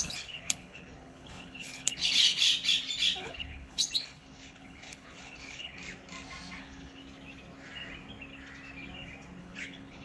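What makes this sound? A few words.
bird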